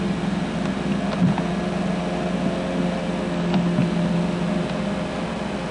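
Walk-behind gas rotary lawn mower engine running at a steady speed while mowing, with one short knock about one and a half seconds in.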